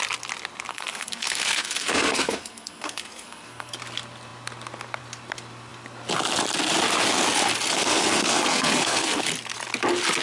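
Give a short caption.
Packed freezer frost and ice being dug out and broken by hand, crunching and crackling as chunks come loose, in several long bouts with short pauses between them.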